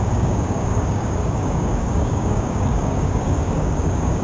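Steady low wind rumble fluttering on the microphone of an action camera lying in the grass, with a faint steady high-pitched hiss over it.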